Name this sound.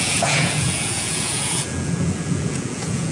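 pneumatic air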